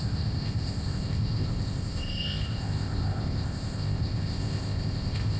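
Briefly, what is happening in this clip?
Forest insects: a steady high-pitched drone of crickets or cicadas.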